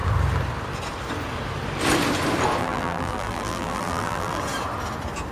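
Street traffic, with a vehicle passing by about one and a half seconds in.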